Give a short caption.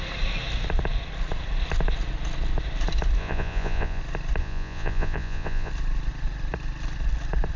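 Motorbike riding along a rough dirt road, its engine running under a steady low rumble, with frequent knocks and rattles as it jolts over the ruts.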